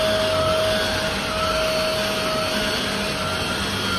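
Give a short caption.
Hitachi Karupack Stick PKV-BK3K cordless stick vacuum running in standard mode as its floor head is pushed back and forth over carpet: a steady whine over a rush of suction, with a higher tone that wavers up and down.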